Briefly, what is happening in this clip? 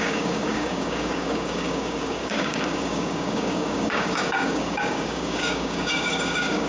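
A metal pizza server clinks and scrapes against a metal pizza pan and a ceramic plate as a slice is lifted and set down.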